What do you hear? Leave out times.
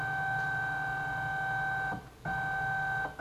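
Closed-loop NEMA 23 stepper motor of a CNC mini mill whining steadily as an axis is jogged.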